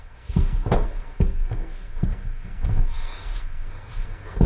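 Hands-on handling noise while a wire-core fly brush is wound around a hook in a fly-tying vise: a string of dull knocks and light rubbing, the loudest knock near the end.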